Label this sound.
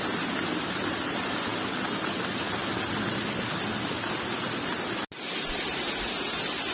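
waterfall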